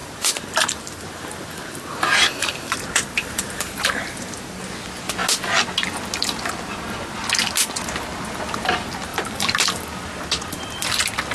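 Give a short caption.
A metal ladle clinks sharply against aluminium pots about a dozen times at irregular moments as hot milky liquid is scooped and poured into a metal bowl, with the liquid splashing and dripping.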